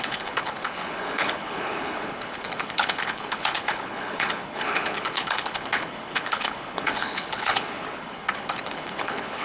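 Typing on a computer keyboard: quick runs of key clicks in bursts with short pauses between them, with one sharper click about halfway through.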